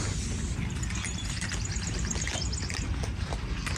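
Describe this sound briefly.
Several cats crunching dry kibble.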